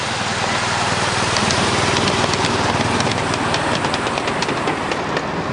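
Miniature ride-on steam tank locomotive hauling a passenger car past at close range, its running noise growing louder to a peak mid-way and then easing, with a fast run of sharp clicks as it goes by.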